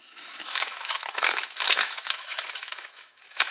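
Crackers being handled: dry crinkling and crackling from plastic cracker packaging and crackers shifting against a glass jar, in irregular bursts with a sharper crackle about three and a half seconds in.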